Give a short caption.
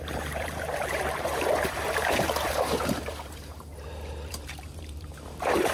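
Water sloshing and splashing around the legs of a person wading through a shallow river, getting louder as the wader comes closer.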